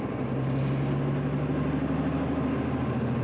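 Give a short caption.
Cummins ISM diesel engine of an MCI D4500CL coach heard from inside the passenger cabin, running under way.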